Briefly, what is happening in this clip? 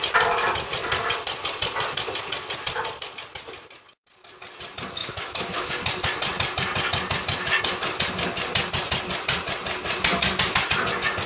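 Single-cylinder Lister D engine on a 1946 Parker cement mixer running steadily after its rebuild, with a fast, even beat of firing strokes.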